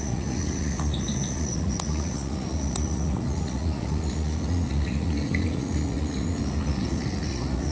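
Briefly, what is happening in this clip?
Outdoor ambience.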